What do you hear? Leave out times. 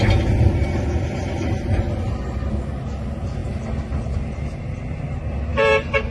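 A steady low engine rumble.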